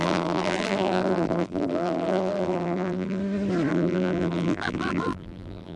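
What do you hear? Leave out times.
Volkswagen Polo GTI R5 rally car's turbocharged four-cylinder engine revving hard on gravel, its note climbing and dropping at gear changes as it passes close and pulls away.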